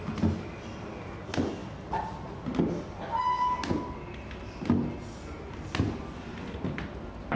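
High-heeled sandals stepping down wooden stairs and onto a wooden floor, a sharp heel click about once a second.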